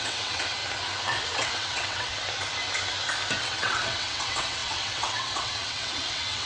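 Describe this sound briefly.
Bok choy stir-frying in a pot: a steady sizzle.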